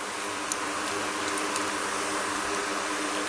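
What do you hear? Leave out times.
Steady background hum and hiss of a running fan.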